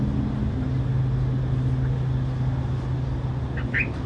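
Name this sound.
laughingthrush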